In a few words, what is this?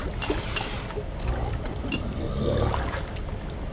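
fish splashing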